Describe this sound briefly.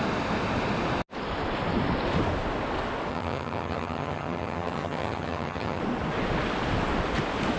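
Rushing whitewater churning around a kayak, with wind buffeting the camera microphone.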